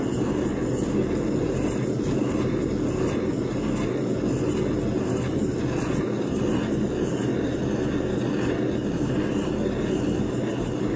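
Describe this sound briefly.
RONX butane jeweller's torch burning with a steady rushing hiss while it heats a silver bezel wire and copper back plate to flow hard silver solder.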